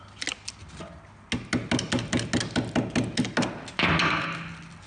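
A quick run of sharp taps, about five a second, then one heavier knock that rings on for about a second.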